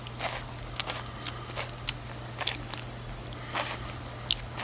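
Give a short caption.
Merle French bulldog puppy of weaning age eating soft, mushy puppy food from a hand: faint, irregular wet smacking and licking clicks.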